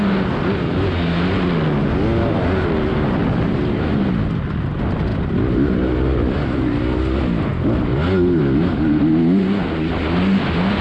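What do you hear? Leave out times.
Motocross dirt bike engine revving hard while being raced. Its pitch climbs again and again through the gears and drops each time the rider shifts or backs off the throttle.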